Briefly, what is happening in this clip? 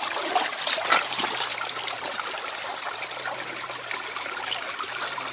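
Shallow stream running over rocks, a steady rush of water.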